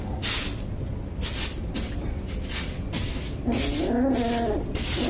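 A puppy gives a whining, grumbling cry about four seconds in, rising then falling in pitch, with a short second cry just after: an angry complaint while feeding alongside its littermates. In between come short scratchy noises of the puppies eating off a sheet of paper.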